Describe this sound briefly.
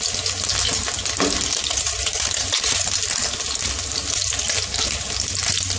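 Batter-coated bread sandwiches frying in hot oil in a non-stick kadai: a steady sizzle with dense crackling, and a wooden spatula scraping as it presses and moves the pieces in the pan.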